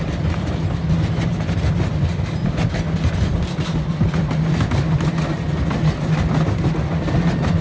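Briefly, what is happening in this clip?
Miniature park train running along its track, a steady low rumble with irregular clicks from the wheels on the rails, heard from aboard one of its open passenger cars.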